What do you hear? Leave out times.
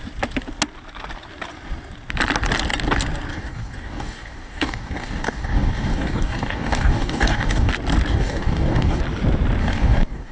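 Mountain bike ridden over a rocky dirt trail, heard from the rider's camera: tyres crunching over stones, the bike and camera mount rattling with many sharp knocks, and wind rumbling on the microphone.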